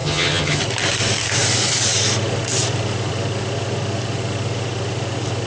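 A comic book's paper page being turned: a rustle of paper lasting about two and a half seconds and loudest past the middle, with a few light crackles. A steady low hum runs underneath throughout.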